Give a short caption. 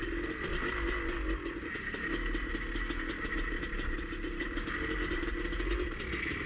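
Dirt bike engine running steadily under way, with small rises and falls in throttle, over a heavy low rumble.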